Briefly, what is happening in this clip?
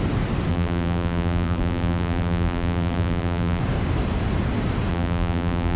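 Steady, loud thundering of the Orange River's floodwater pouring over Augrabies Falls, heard close up from the lookout, with no let-up.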